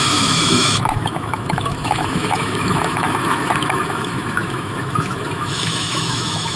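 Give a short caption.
A scuba diver's exhaled air bubbling out of the regulator underwater, heard muffled through the camera housing, in two bursts.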